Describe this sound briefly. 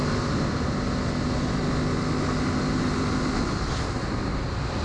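Kawasaki Z650's parallel-twin engine running at road speed under a steady rush of wind.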